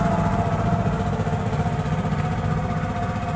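A small engine running steadily, with a fast even pulsing and a thin steady tone over it.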